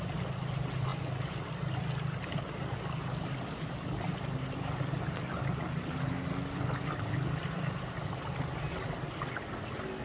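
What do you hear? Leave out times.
Steady wind rumble on the microphone over small waves lapping, with no distinct events.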